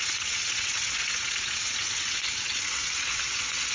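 Bacon-wrapped hot dogs sizzling in a frying pan: a steady crackling hiss.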